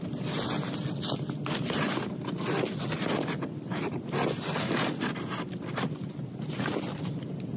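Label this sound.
leaf litter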